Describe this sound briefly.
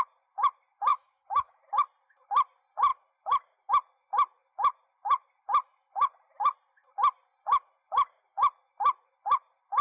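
White-breasted waterhen calling.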